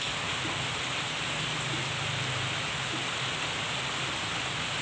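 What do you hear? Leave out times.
Steady rain falling on palm fronds and garden foliage, an even hiss without let-up.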